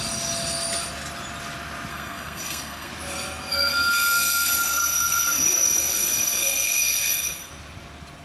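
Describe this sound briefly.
Engineering train of rail-mounted track machines (tamping and ballast machines) rolling slowly past, with a running engine and wheel rumble, and high-pitched wheel squeal in two long stretches.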